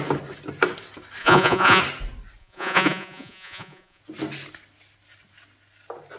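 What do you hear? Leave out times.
Handling noise from a plastic backpack sprayer: a series of knocks and thunks as the tank and its shoulder straps are moved and fitted.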